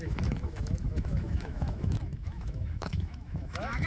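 Hoofbeats of a horse galloping over soft ploughed earth, heard as uneven dull thuds, with faint voices.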